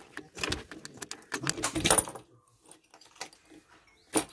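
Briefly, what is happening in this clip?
Scattered clicks and rattles of hands working a knurled knob on the bus's diesel engine.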